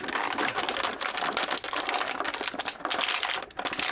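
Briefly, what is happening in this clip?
Clear plastic blister tray crinkling and crackling densely as it is bent and handled, with many irregular clicks and only brief lulls.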